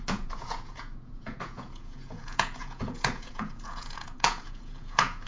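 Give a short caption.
A hobby box of trading cards being unboxed by hand: scattered sharp taps and clicks of cardboard and card holders, with short bursts of tearing and rustling packaging.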